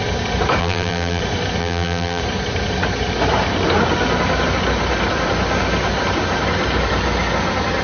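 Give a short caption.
LeBlond 32-inch Standard engine lathe running under power, its motor and headstock gearing giving a steady mechanical hum. A handful of sharp clunks come through.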